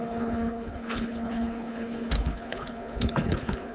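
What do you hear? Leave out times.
A steady hum with a few clicks and knocks.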